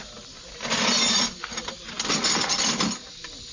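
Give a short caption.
Workshop clatter of metal work: irregular clicks, knocks and scraping.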